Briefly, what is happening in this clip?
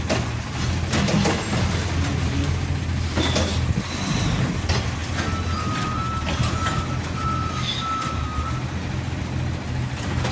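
Diesel garbage truck with a Curotto-Can automated cart arm running at the curb.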